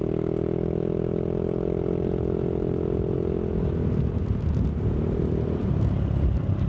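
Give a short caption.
Yamaha Aerox scooter's single-cylinder engine through an aftermarket R9 exhaust while riding.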